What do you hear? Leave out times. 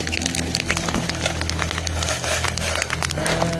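Plastic bags crinkling as they are handled, with a wood campfire crackling and giving scattered sharp pops.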